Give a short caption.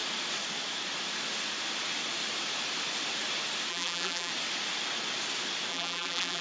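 Routech Accord CNC machining centre running as its router spindle mills a wooden chair leg: a steady rush of noise with a constant high whine.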